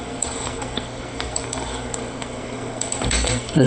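Computer keyboard keystrokes, a scattered series of separate light clicks while a document is being edited, over a steady low hum.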